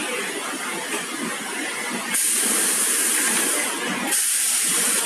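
High-frequency PVC welding machine's pneumatic press giving two bursts of hissing air: the first about two seconds in, lasting nearly two seconds, the second shorter near the end, over steady machine noise.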